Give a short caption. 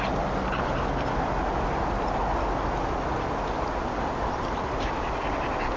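Dogs panting and moving through grass, over a steady outdoor rustle.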